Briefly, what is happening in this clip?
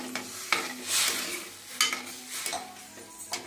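Steel ladle stirring semolina (rava) and water in a kadai, scraping and knocking against the pan in repeated strokes over a sizzling hiss from the water hitting the hot pan.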